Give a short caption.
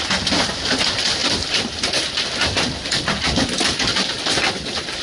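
Hail and heavy rain pelting the ground and nearby surfaces in a thunderstorm: a dense, rapid clatter of hits over a steady rushing hiss.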